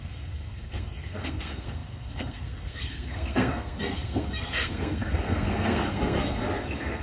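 Forest ambience: a steady high drone of insects over a low rumble, with a few short high chirps and two sharp clicks, one about four and a half seconds in and one near the end.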